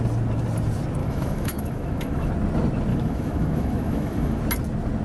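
Cabin road noise of a vehicle driving along a town road with a trailer in tow: a steady low rumble of engine and tyres, with a low hum that drops away about half a second in and a few light clicks.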